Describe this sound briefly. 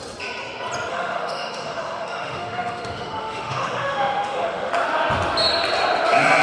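Basketball bouncing on a hardwood court amid crowd and bench voices echoing in a large gym.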